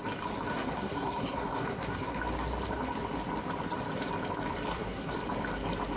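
A pot of lamb and potato gravy simmering on the stove, a steady run of small bubbling pops and crackles, with a faint steady tone under it.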